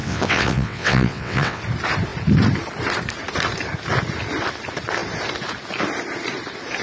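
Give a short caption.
Footsteps of walkers on a dirt-and-gravel trail: a steady run of light crunches and clicks at walking pace.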